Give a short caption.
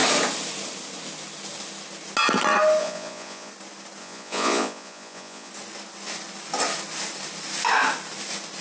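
Grated coconut going into a wide metal kadai of hot coconut oil and being stirred with a steel slotted spoon.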